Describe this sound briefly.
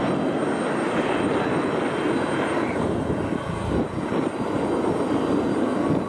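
Airbus A320neo jet airliner's engines roaring on departure, a deep, steady sound.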